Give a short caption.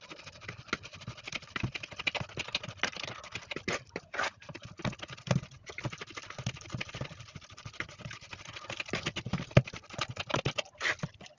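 Metal fork clicking and scraping quickly and irregularly against a bowl as it mashes and stirs a wet mixture of canned tuna, oats and eggs.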